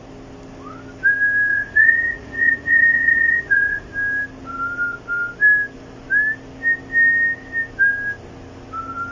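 A person whistling a slow tune: a string of held notes, several sliding up into pitch, starting about half a second in and stopping shortly before the end.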